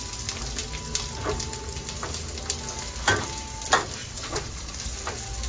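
Already-fried chicken pieces, bell pepper and onion sizzling in oil in a nonstick frying pan, with a steady hiss and scattered crackles and pops as they are turned with tongs.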